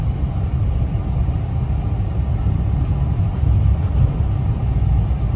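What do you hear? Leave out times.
Road and engine noise inside a moving van's cabin.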